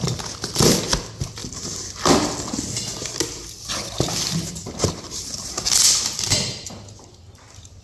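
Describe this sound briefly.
Plastic shrink wrap being torn and crinkled off a cardboard engine carton, and the carton opened, in irregular bursts of rustling and tearing.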